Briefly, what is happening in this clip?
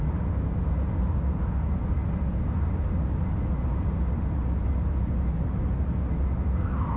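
Tilting InterCity train running through a tunnel, heard from the driver's cab: a steady, deep rumble of wheels and air enclosed by the tunnel walls.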